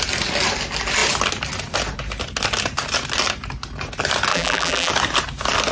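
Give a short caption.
Paper wrapping crinkling and rustling as a small gift package is unwrapped by hand, in an irregular run of crackles.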